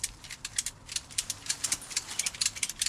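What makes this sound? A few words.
ratchet strap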